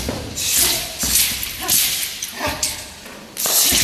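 Several thuds of a wushu athlete's feet and body hitting a carpeted floor during a broadsword routine, irregularly spaced, echoing in a large hall.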